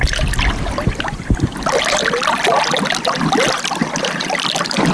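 River water splashing and gurgling right at the camera as hands work at the surface and the camera dips to the waterline, with dense crackling and small clicks from about two seconds in.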